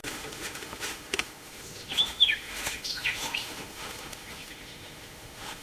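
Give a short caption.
Birds chirping in short calls.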